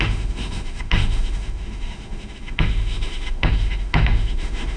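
Chalk writing on a chalkboard: short scratchy strokes and taps of the chalk as a heading is written, with a faint steady low hum underneath.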